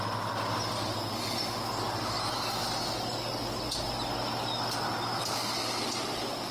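Outdoor background sound: a steady faint high insect chirring over a low, even hiss of distant ambience, with a few faint short ticks about halfway through.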